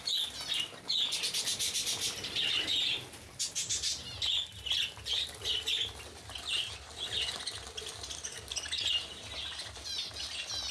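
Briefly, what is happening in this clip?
A flock of budgerigars chattering and warbling with quick, overlapping chirps, broken a few times by short bursts of wing flapping.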